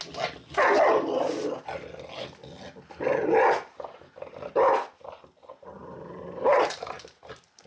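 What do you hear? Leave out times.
Golden retriever growling and giving short snarling barks as it eats dry kibble from a stainless steel bowl: an angry, aggressive growl over its food.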